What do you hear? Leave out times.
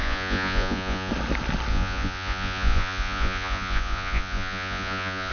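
Alka-Seltzer tablet fizzing in a glass of water, picked up by a piezo contact microphone in the water and amplified: a dense crackle of tiny popping bubbles, like rain.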